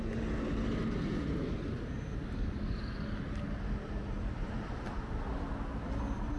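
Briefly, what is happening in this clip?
Steady low rumble of road traffic.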